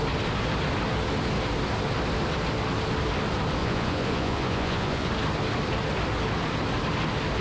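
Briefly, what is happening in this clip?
New Holland CR9060 combine running steadily while harvesting corn: an even mechanical drone with a steady hum over it.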